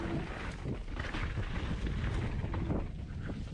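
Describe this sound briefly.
Wind buffeting the microphone of a camera on a moving mountain bike in a steady, heavy rumble, over the rattle and tyre noise of the bike rolling along a trail.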